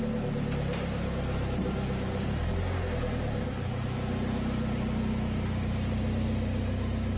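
Vehicle engine running steadily at idle, its note shifting slightly about four seconds in.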